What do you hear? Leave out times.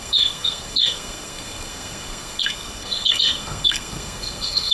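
Budgerigars chirping.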